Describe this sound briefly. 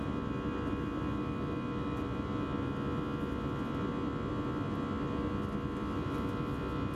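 An Airbus A319's jet engines at takeoff thrust, heard inside the cabin from a seat beside the engine as the airliner lifts off and climbs. The engine noise is loud and steady, with a steady whine from the engine fan over it.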